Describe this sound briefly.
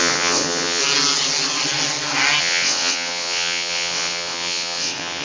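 Several 270 micro sprint cars' engines racing around a dirt oval, a continuous buzzing drone whose pitch wavers up and down as the cars accelerate and pass.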